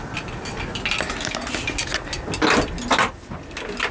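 Keys jangling, with scattered light clicks and two louder knocks about two and a half and three seconds in.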